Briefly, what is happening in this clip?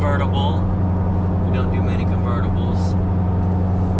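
Supercharged LT4 V8 of a 2019 Corvette Z06, heard from inside the cabin.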